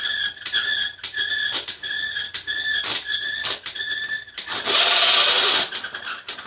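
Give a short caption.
Winding crank on the launcher post of a da Vinci helicopter model kit being turned to wind up the rubber motor inside the post.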